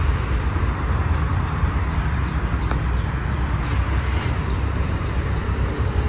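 Birds chirping faintly outdoors in short scattered calls, over a steady low rumble, with an occasional single click.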